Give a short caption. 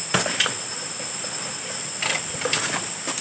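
Steady high insect chirring in the forest, with scattered light clicks, taps and rustles.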